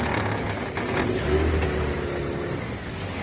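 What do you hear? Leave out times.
Small boat motor running at low speed.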